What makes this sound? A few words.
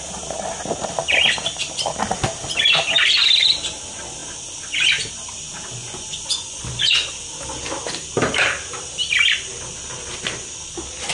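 budgerigar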